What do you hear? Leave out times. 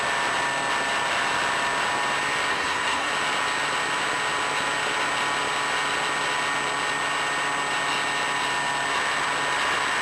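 Multiplex EasyStar model plane's electric motor and pusher propeller running steadily, a high whine over a constant rush of air and hiss.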